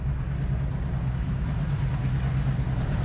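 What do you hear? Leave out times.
An express train passing at speed.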